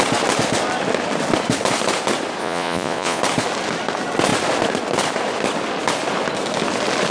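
Rockets and firecrackers going off all over a city, a dense, unbroken run of overlapping bangs and pops, near and distant. A hiss comes in near the end.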